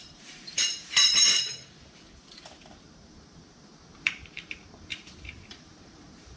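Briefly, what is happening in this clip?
Metal hand tools clinking, tapping and scraping at the crankshaft nose and front seal housing of a 6.7 Cummins ISB engine.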